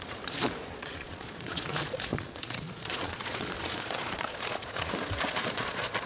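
Sand pouring out of a sack onto a sand-covered floor: a continuous rain-like hiss with crinkling of the sack and scattered small clicks, the sharpest about half a second in.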